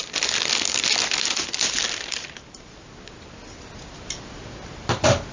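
Plastic courier mailer bag crinkling and rustling as hands tear it open, for about three seconds. Then a pause, and a brief rustle near the end.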